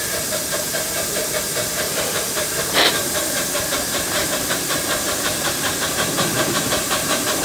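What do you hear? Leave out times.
Miniature live-steam locomotive pulling away with a loaded passenger train: hissing steam with regular exhaust chuffs that quicken and grow louder as it comes closer.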